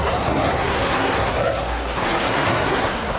Shimen, New Taipei City - Waves
桃園縣 (Taoyuan County), 中華民國, 25 June 2012